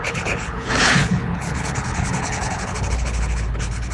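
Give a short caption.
Paper blending stump rubbing graphite shading into a sketchbook page in quick, soft strokes, with a few brief louder scuffs.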